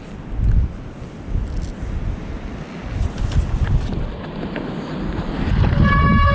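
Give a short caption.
Mountain bike's wet front disc brake, fitted with resin pads, squealing in a loud steady pitched tone as it is applied.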